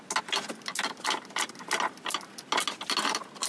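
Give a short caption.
The hinged tabs of a cable channel being pried open one after another with a small screwdriver.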